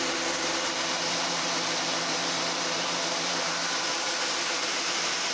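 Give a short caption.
John Deere combine running at harvest load while its unloading auger pours shelled corn into a grain cart: a steady engine drone with a thin high whine over a wide hiss.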